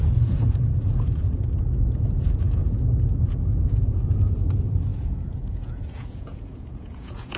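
Low, steady road rumble of a car in motion, with scattered small clicks. The rumble fades in the last few seconds, and a short sharp clatter comes near the end.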